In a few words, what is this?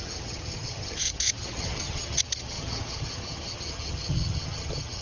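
insects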